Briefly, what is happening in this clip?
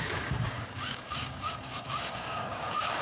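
Kyosho Fazer MK2 RC touring car's brushed electric motor whining and its tyres hissing on rough asphalt as it speeds past.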